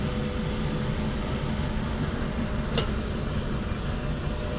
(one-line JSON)
{"title": "Field, Amners Farm, Burghfield, UK - The baling machine", "date": "2017-05-06 12:59:00", "description": "This is the sound of the baling machine, which is a massive mechanism, mounted on a trailer, attached to a tractor. It lifts up a bale of straw and then tightly wraps it in plastic; the whirring sound is of the arms stretching and wrapping plastic tightly around the bale. It is a slightly terrifying and very noisy sound, but also I imagine this device to be essential when it comes time to bale up the straw.", "latitude": "51.42", "longitude": "-1.02", "altitude": "40", "timezone": "Europe/London"}